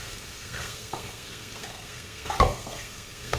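A spoon stirring and scraping round gourd pieces in a kadhai, with ghee sizzling underneath. There are several short scrapes and knocks of the spoon against the pan, the loudest about two-thirds of the way through.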